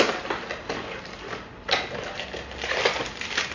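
Plastic wrapping and box packaging rustling and crinkling as ink cassettes for a Canon Selphy photo printer are taken out of their box, with a few sharper crackles, the loudest about two seconds in.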